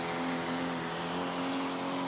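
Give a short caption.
Pro Stock pulling tractor's turbocharged diesel engine running flat out under load as it pulls the sled.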